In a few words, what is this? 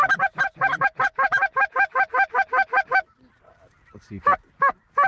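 goose call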